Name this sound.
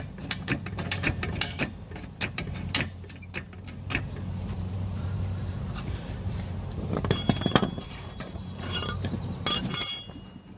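floor jack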